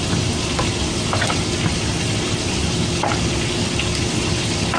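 A metal spoon clicking lightly against a plastic mixing bowl four or so times while sauce is spooned and drizzled, over a low steady background hiss.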